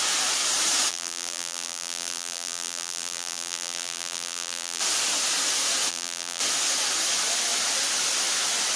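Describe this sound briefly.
Waterfall cascading over stepped rock ledges, a steady loud rush and splash of falling water.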